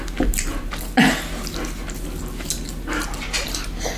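A dog whining briefly about a second in, with faint small clicks of eating around it.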